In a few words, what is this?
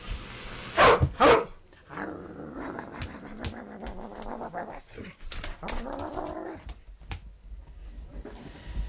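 dog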